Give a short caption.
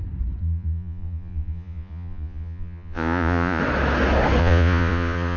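Low, steady road rumble heard from inside a moving car.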